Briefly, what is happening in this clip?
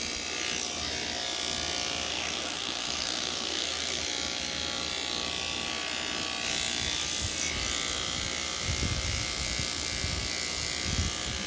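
Electric hair clippers buzzing steadily as they shave hair off a head.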